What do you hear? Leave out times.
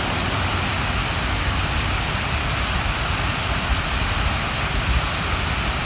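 Water cascading down the tiers of a large outdoor fountain: a steady rush of falling, splashing water, with a low rumble underneath.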